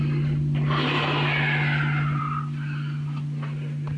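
A person breathing out heavily close to the microphone, one long breath starting about a second in and fading, over a steady low hum.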